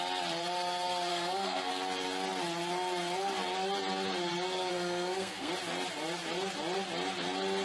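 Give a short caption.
Chainsaw running, its engine pitch wavering up and down as it works.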